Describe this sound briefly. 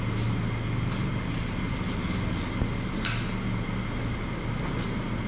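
Forks and spoons clinking now and then against plates and bowls during a meal, over a steady low hum in the room.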